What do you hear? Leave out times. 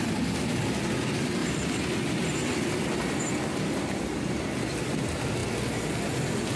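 Märklin H0 model BR 23 steam locomotive from 1962 running along the layout track with a train of open freight cars: the steady running noise of its electric motor and of the wheels rolling on the metal rails.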